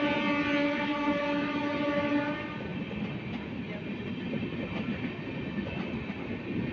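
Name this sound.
train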